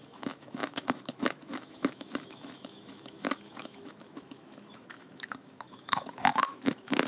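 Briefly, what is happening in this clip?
A person chewing and biting crunchy clay pieces, with rapid, irregular crunches.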